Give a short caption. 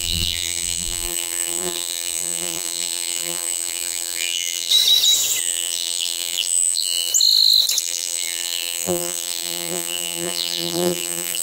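Birds singing and chirping in a summer forest.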